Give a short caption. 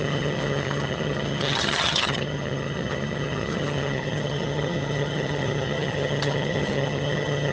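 Camping gas stove burner running at full flame under a pot of soup that is bubbling at a rolling boil. A few brief knocks or splashes come over the top.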